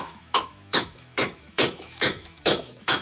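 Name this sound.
hammer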